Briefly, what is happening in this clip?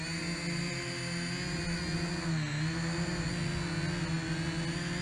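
Syma X5HW quadcopter's motors and propellers whining steadily, heard up close through a camera taped to the drone's body.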